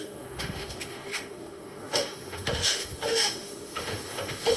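Spatula scraping and tapping on a pan as butter is spread across it: several faint short strokes, spaced roughly half a second to a second apart.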